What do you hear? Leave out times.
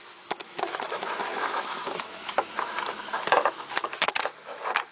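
Irregular knocks, scuffs and rustling on a wooden deck: footsteps and camera handling.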